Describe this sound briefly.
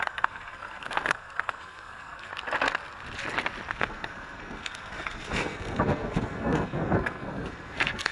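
Noise of riding along: steady wind and rolling rumble on the camera's microphone.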